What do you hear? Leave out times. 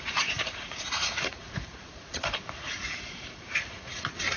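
Paper sticker sheets being flipped and handled: irregular soft rustles and crisp paper flicks.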